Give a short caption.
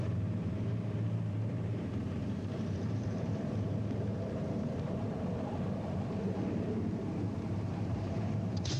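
Bus engine running with a steady low drone throughout, as the bus pulls away and travels.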